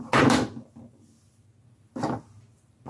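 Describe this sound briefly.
Handling noise on a work table: a series of knocks and short rustles from objects being picked up and set down.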